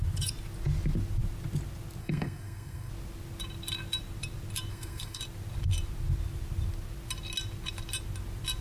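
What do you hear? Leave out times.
Small metal clicks and clinks of Glock 34 pistol parts being handled and fitted by hand, the slide and small internal parts, coming in scattered clusters with dull handling bumps between, and a faint steady hum underneath.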